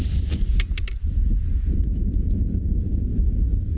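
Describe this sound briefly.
Wind rumbling steadily on the microphone, with boots crunching on snow-covered ice in short bursts as two people walk up to an ice-fishing hole and kneel beside it.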